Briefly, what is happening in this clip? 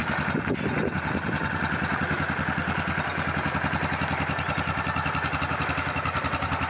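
Yamaha Ultramatic 450 quad bike's single-cylinder four-stroke engine idling steadily.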